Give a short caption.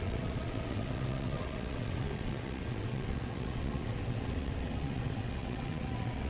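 Seoul Subway Line 4 train heard from on board: a steady rumble.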